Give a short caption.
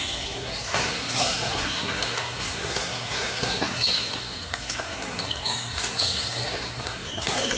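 Table tennis balls clicking off paddles and tables, a point being played amid rallies at many nearby tables, over a background murmur of voices.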